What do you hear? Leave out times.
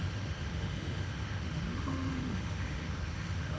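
Steady low rumble on an airliner's flight deck while the aircraft rolls on the ground, with a thin steady whine over it.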